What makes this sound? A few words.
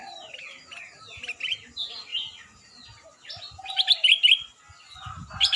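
bulbul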